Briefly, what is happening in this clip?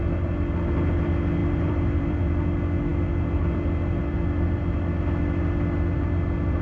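A vehicle engine runs steadily.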